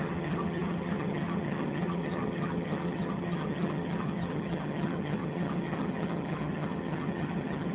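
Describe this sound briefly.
WDM-3D diesel-electric locomotive passing.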